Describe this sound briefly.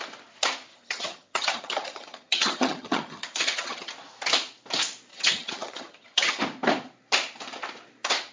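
Step team stepping: a rhythmic run of hand claps, stomps and body slaps from a group of girls.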